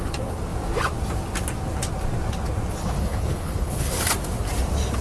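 Running noise heard inside the passenger cabin of an E5 series Shinkansen: a steady low rumble, with small irregular clicks and crackles scattered over it.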